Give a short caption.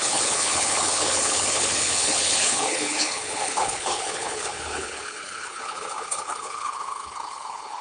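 Ridgid abrasive chop saw cutting through a rusty steel piece clamped in its vise.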